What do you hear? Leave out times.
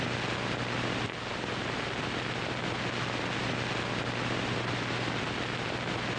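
Steady hiss of static with a low, steady hum.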